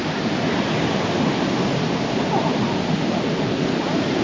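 Steady wash of surf and wind on an open beach, an even roar with no distinct events.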